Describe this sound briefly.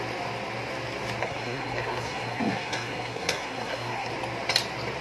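A few light, scattered clicks and taps of tableware at a meal, over a steady low hum.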